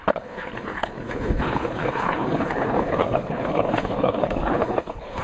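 Skateboard wheels rolling on a concrete sidewalk, with scattered sharp clacks of the board throughout.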